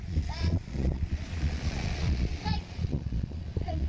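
Small waves breaking and washing up a sand and pebble beach, with wind buffeting the microphone as a steady low rumble.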